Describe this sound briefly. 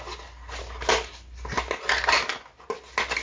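Cardboard toy box and paper packaging being handled and pulled open: irregular rustling, scraping and sharp snaps of card.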